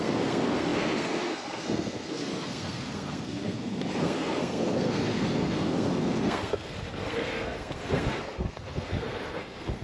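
Wind buffeting the microphone while snowboarding, over the hiss and scrape of a snowboard carving through slushy spring snow. It is a steady rush for about six seconds, then rougher and choppier.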